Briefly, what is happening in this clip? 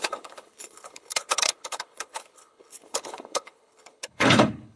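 Metallic clicks and rattles of a steel-and-rubber engine mount being handled and fitted against its bracket by gloved hands, some in quick runs.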